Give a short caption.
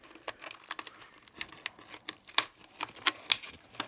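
Thin-walled plastic water bottle crinkling and crackling.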